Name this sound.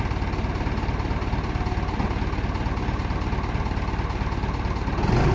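tractor engine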